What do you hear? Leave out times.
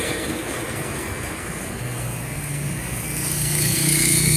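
Ferromex diesel-electric locomotive running as it rolls slowly toward the crossing, mixed with outdoor traffic noise.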